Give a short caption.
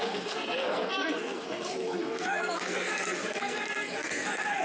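Football players and onlookers shouting and calling to each other, several voices overlapping.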